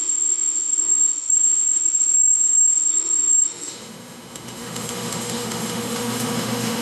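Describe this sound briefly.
Metal lathe drilling a 1-inch hole into stainless steel with flood coolant.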